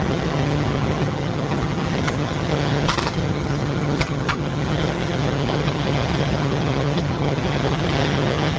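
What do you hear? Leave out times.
Strong storm wind and heavy rain beating on a car, heard from inside the car: a loud, steady rushing noise.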